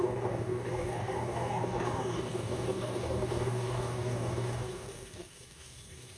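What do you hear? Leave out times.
Kitchen sink garbage disposal running and grinding a load of ice to scour food residue off the grinding chamber, with tap water pouring into the drain: a steady motor hum under loud, noisy grinding.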